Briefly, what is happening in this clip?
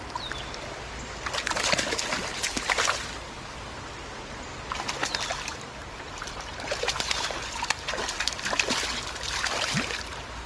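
Water splashing in irregular bursts as a hooked trout thrashes at the surface while being brought in, over the steady flow of the stream.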